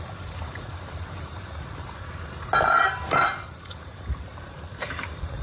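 A thick pepper-and-tomato stew bubbling in a stainless steel pot on a gas hob, with a low steady bubbling. Two short, louder liquid sounds come close together a little past halfway.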